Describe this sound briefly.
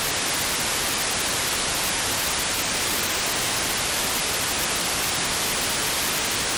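Steady FM receiver static: the hiss of an RTL-SDR's FM-demodulated output tuned to 435.7 MHz, with no packet burst standing out from it.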